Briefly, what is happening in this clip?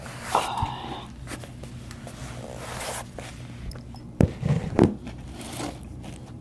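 Clear plastic parts bags rustling and crinkling while Lego pieces are picked through.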